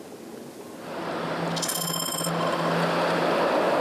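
Road traffic noise fading up after about a second and then holding steady, with a faint steady hum and a brief high ringing sound about two seconds in.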